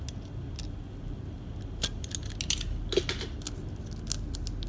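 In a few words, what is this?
packaging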